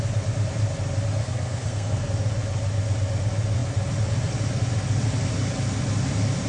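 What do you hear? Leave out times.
Harley-Davidson Dyna Switchback's V-twin engine being started through its muffler.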